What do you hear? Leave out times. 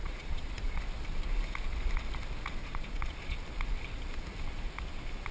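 Muffled riding noise from a mountain bike on dirt singletrack, heard through a helmet-mounted GoPro: a steady low rumble of wind and tyres, with frequent small clicks and knocks from the bike and the camera mount.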